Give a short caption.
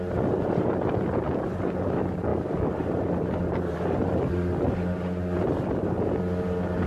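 Motor launch's engine running at a steady cruising speed, a constant droning hum.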